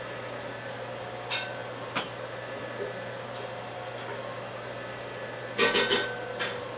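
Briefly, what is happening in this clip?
Small electric motors spinning rotating LED displays: a steady low hum.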